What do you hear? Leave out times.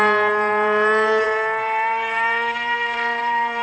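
Electric motor and 6-inch propeller of a small foam flying-wing RC plane running at full throttle: a high, steady whine that climbs as it spools up at launch.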